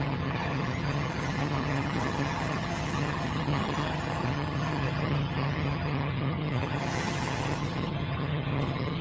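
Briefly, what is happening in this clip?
A car driving up a winding road, its engine and tyre noise heard inside the cabin as a steady rumble.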